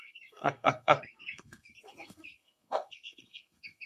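Chicks peeping in a run of short, high chirps, with a hen's single lower cluck about three seconds in. A man's laughter trails off in the first second.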